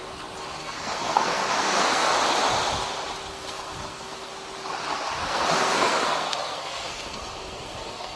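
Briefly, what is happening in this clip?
Small waves breaking and washing up on a sandy beach.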